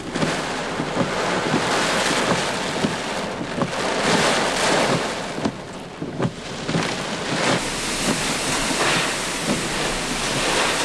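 Hurricane wind gusting with driving rain, the wind buffeting the microphone, with a few sharp knocks.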